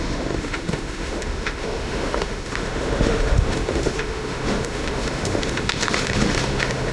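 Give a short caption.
Motorbike engine running at low revs, its pitch stepping up and down a few times, with scattered crackles and clicks over it.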